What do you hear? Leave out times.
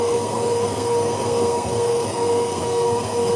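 Mini makeup-sponge washing machine running, its small motor whirring.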